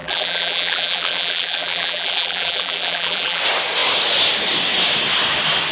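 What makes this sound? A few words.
steam train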